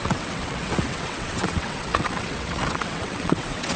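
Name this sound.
footsteps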